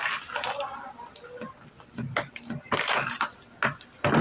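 Sticky mashed fermented cassava dough being stirred by hand in a plastic bowl: faint soft squelches in the first second, then a string of light, irregular clicks and taps.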